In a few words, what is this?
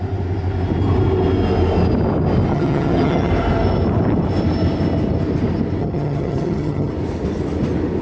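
freight train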